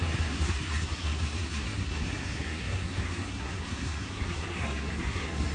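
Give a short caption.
Freight train of tank cars rolling past close by: a steady, loud rumble of steel wheels on rail.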